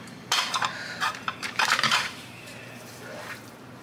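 Red plastic burger press being handled, its lid and base knocking and clicking together in a quick run of light plastic knocks for about two seconds, then softer handling noise.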